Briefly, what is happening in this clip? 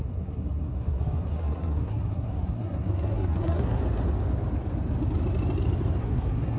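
A pair of Class 37 diesel locomotives with English Electric V12 engines, working under power as they move past the platform.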